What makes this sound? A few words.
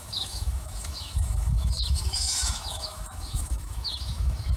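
sheep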